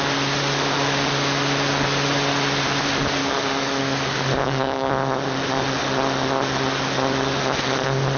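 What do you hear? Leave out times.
A model airplane's motor and propeller, heard from a camera on board in flight: a steady buzzing drone that wavers slightly in pitch, with wind rushing over the microphone.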